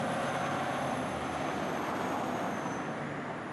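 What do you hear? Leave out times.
Fire engine siren on a slow wail: each cycle climbs quickly to a high pitch, holds briefly.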